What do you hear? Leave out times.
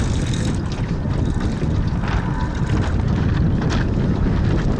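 Steady wind buffeting the microphone, with water washing along the hull of a small wooden sailing dinghy under way.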